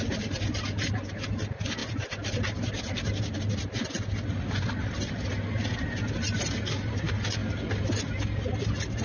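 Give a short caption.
Scissors snipping through newspaper in a run of short, irregular cuts, with the paper rustling as it is turned and handled.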